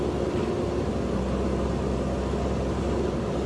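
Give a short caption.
Diesel engine of a JCB backhoe loader running steadily.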